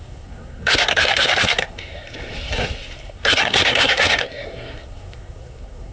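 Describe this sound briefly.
Airsoft rifle firing on full auto.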